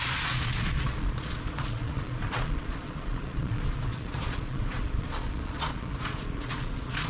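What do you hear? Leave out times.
Potting soil pouring from a bag into a large lightweight pot, heard as a rushing, crackly hiss in three pours.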